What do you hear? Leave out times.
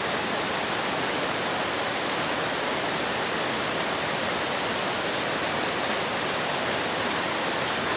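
River rapids rushing over rocks.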